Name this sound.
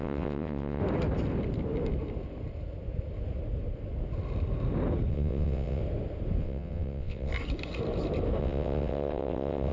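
wind noise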